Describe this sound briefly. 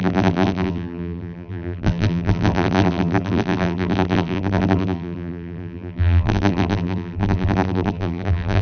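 Aerial fireworks bursting and crackling: dense, rapid crackles in several waves.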